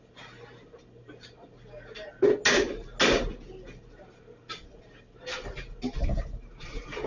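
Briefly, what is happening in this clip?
Household knocks and clatter in a small kitchen.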